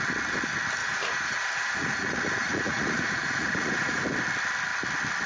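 Firewood saw-splitter machine running steadily with a constant whine, while pieces of firewood knock and clatter as they are handled, and one sharp click near the end.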